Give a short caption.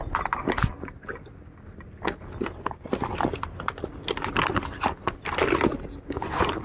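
Handling noise close to the microphone while a small fish is landed on a fly rod: irregular clicks, knocks, scrapes and crackles, with a few sharp knocks standing out.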